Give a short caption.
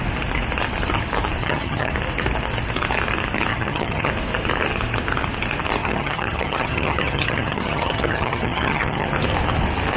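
Steady rain falling on a city street, with many small drop impacts.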